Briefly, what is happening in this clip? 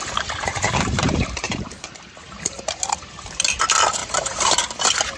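Water splashing and dripping as wet clear plastic capsules are handled.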